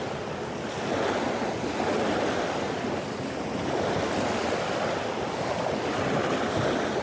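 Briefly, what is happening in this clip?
Small waves breaking and washing up the beach.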